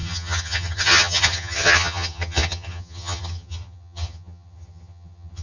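Foil wrapper of a Pokémon booster pack crinkling as it is torn open and the cards are pulled out, loudest about one and two seconds in. It dies away after about three and a half seconds to a few small clicks.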